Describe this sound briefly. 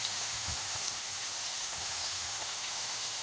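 Steady rush of flowing river water, an even hiss with no change in level, over a faint low hum.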